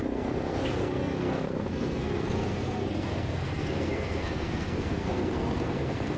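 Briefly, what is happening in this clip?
Loud, steady street traffic noise.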